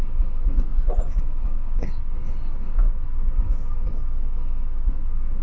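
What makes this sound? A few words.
child, rumble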